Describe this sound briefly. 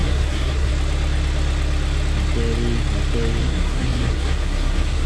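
Honda S2000's freshly rebuilt F20C2 four-cylinder engine idling steadily on its first run after the rebuild.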